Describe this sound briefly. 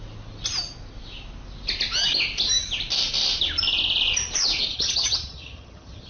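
A wild-caught European goldfinch singing in three bursts of rapid, high twittering, with fainter short chirps repeated evenly in between.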